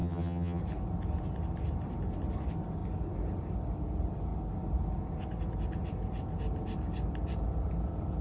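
Pencil scratching over drawing paper in quick shading strokes, busiest about five to seven seconds in, over a steady low hum.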